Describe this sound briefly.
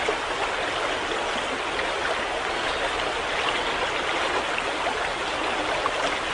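Steady rush of river water, with faint high chirps a few times.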